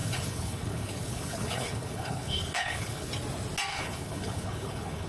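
Chowmein noodles frying and being stirred on a large flat tawa griddle, a steady sizzle and scrape, with two sharp clinks of a metal spatula striking the griddle about a second apart near the middle.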